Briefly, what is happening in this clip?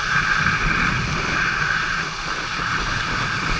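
Steady rush of wind and water spray past a towed wakeboarder.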